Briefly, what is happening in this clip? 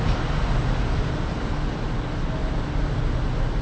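Steady low rumble of a car idling.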